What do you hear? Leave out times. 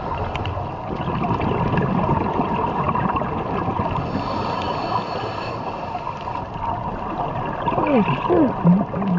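Muffled underwater noise through an underwater camera housing.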